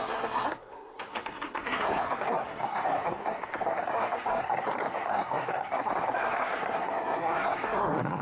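A large tree toppling: a brief creak, then a long stretch of crackling as it gives way, and a low rumbling crash starting about seven and a half seconds in as it comes down.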